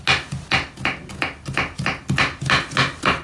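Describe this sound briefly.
Kitchen knife chopping a crumbly Lush bubble bar on a wooden cutting board, each stroke a crisp crunch with a knock of the blade on the board.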